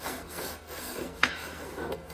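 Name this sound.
wheel cleaning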